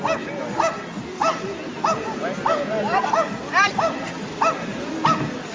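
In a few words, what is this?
dog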